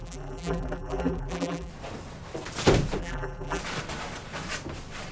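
Foam sleeping pads being unrolled and laid out on a wooden bunk: irregular rustling and handling noises with a few dull knocks, the loudest about three seconds in.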